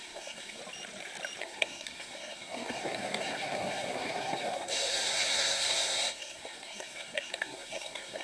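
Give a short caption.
Underwater sound through a diver's camera.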